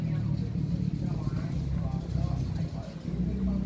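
A steady low engine rumble, with people talking in the background.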